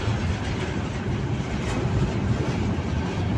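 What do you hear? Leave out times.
Freight train of covered hopper wagons rolling past close by: a steady rumble of wheels on rail.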